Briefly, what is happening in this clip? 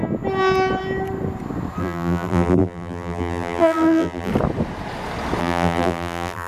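A string of about six two-tone train horns from different passenger trains, each a short low-and-high blast. Between the blasts there is the rumble and rush of trains running past, and the background changes abruptly from clip to clip.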